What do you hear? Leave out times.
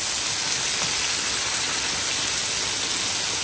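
Zucchini strips sizzling in hot oil in a nonstick frying pan, a steady hiss with small scattered pops.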